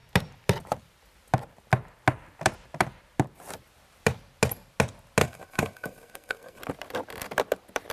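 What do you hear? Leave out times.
Claw hammer driving nails into vinyl J-channel and siding.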